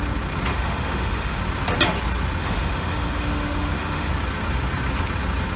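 Diesel engine of a Caterpillar 416E backhoe loader running steadily at rest, with a single sharp knock about two seconds in.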